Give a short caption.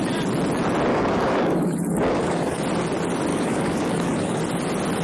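Small three-seat helicopter in flight, heard from inside the cabin: steady, loud engine and rotor noise with a low hum, mixed with wind rushing over the microphone. The balance of the noise shifts a few times.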